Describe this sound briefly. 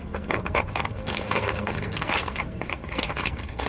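Two prairie dogs gnawing puffed rice cakes (ppeongtwigi).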